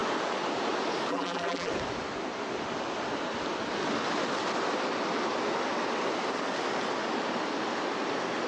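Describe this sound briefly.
Steady rush of river water pouring over small rock-ledge cascades.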